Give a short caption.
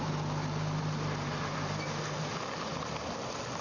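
Road traffic passing close: a heavy lorry's diesel engine drones under the noise of tyres on a wet, broken road surface.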